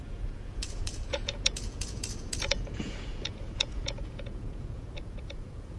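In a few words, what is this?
airsoft gunfire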